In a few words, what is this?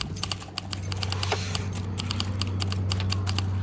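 keys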